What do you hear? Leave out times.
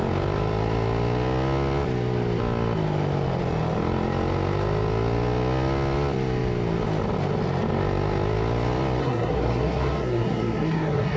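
Four-stroke dirt kart engine heard on board at racing speed.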